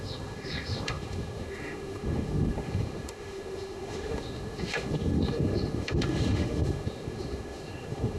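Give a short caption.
Gusty wind buffeting the microphone.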